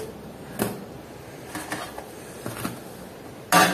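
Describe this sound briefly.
Baked rolls and kitchenware handled on a table: a metal baking tray and a glass dish give scattered light taps and knocks.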